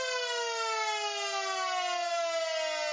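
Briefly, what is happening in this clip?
Two Federal electromechanical sirens sounding together.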